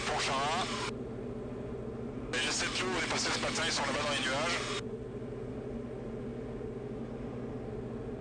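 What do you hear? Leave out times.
Diamond DA40's piston engine and propeller droning steadily in cruise, heard from the cabin.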